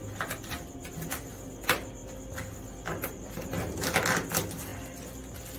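Scattered light clicks and taps of hands handling small tools and tape on a vinyl-wrapped car hood. The sharpest click comes about one and a half seconds in, with a cluster of taps a little after four seconds.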